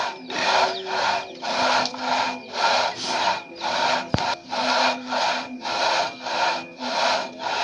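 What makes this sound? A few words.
hand saw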